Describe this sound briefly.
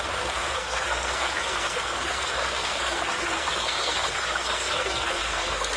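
A small, fast-running stream flowing and trickling steadily over its bed.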